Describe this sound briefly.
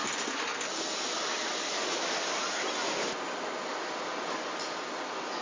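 Car body assembly line machinery.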